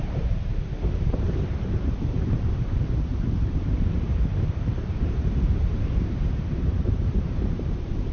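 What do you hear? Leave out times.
Strong gusty wind buffeting the microphone: a loud, low rumble that swells and drops with each gust.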